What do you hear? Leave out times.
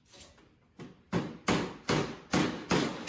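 Claw hammer driving a glued wooden dowel into a hole drilled through a window sash's mortise-and-tenon joint. It starts with a few light taps.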